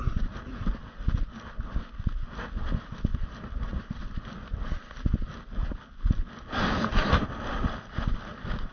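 Walking footsteps on a woodland trail, about two a second, heard as dull thuds with handling and rubbing noise from the handheld camera. A louder rustle comes about seven seconds in.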